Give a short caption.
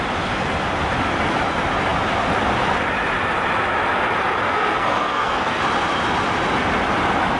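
Wagons of a long container freight train rolling past: a loud, steady rumble and rush of wheels on rails.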